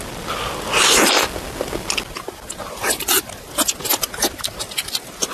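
Close mouth sounds of biting into and eating cubed ripe mango flesh: a short breathy sound about a second in, then a run of short, wet clicking bites and chews.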